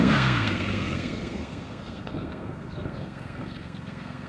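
A large adventure motorcycle's engine revs loudly as the bike passes close by, its pitch dropping. It then fades as the bike rides away.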